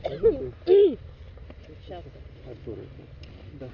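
People talking, loudly for about the first second, then quieter with only faint voices and a low steady hum.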